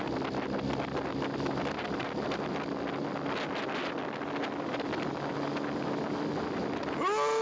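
Small outboard motor running steadily with wind noise on the microphone. Near the end, a loud, high-pitched, drawn-out yell from the coach cuts in over it.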